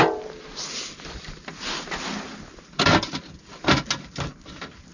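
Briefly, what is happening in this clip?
Thin metal panels of a folding camp wood stove being handled and fitted together, with irregular clinks, taps and knocks of metal on metal.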